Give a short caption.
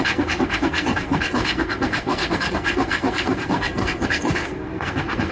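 A coin scratching the latex coating off a paper scratch-off lottery ticket in rapid back-and-forth strokes, stopping briefly a few times.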